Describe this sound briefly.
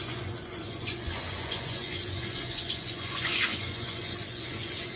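Kitchen faucet running water into the sink.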